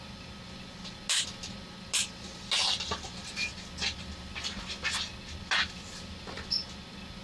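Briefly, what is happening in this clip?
Sharp clicks and snaps as the wires of an ATX computer power supply's harness are worked free.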